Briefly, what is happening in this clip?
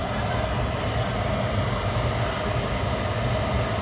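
Steady background hum and hiss of the room, with no distinct events.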